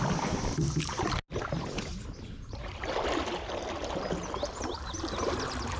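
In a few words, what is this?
paddle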